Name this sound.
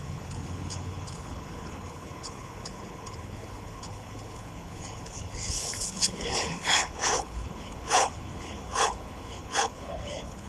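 breathing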